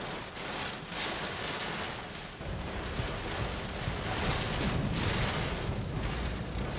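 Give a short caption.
Heavy typhoon rain pouring with a steady hiss.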